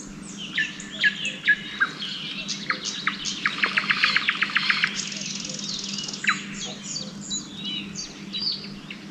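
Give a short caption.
Small birds chirping and singing in short calls and sweeps.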